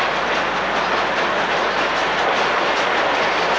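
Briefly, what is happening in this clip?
A Victorian Railways J class steam locomotive running past close by, getting louder as it nears, with sharp clicks from its wheels over rail joints.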